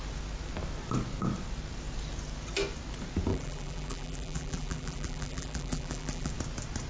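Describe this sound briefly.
Glass sugar shaker with a metal perforated lid shaken over a pancake.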